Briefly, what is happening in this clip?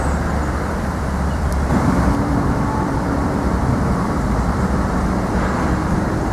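Steady low rumbling noise.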